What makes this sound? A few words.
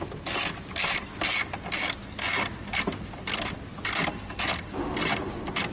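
ratchet wrench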